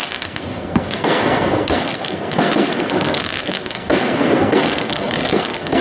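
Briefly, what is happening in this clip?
Fireworks display: aerial shells launching and bursting in quick succession, many sharp bangs one after another over a continuous noisy background.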